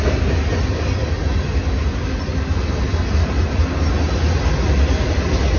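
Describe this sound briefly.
Freight train cars rolling steadily past at close range: the loud, continuous rumble and clatter of steel wheels running on the rails.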